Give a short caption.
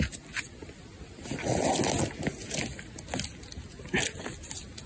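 Hands digging through dry conifer needles and forest duff: scattered soft crackles and small snaps.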